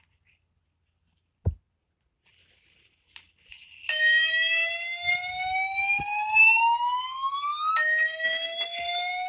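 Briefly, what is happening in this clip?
Gentex GXS fire alarm speaker sounding a slow-whoop evacuation tone.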